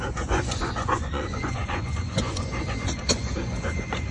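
Irish wolfhound puppy panting close to the microphone, quick breaths at about five a second that thin out after the first second and a half. One sharp click about three seconds in.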